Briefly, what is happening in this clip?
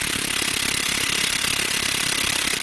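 Cordless impact driver hammering through a long-reach socket and extension on a bolt inside a lorry wheel hub, trying to break loose a rusted, oil-soaked bolt that it has struggled with.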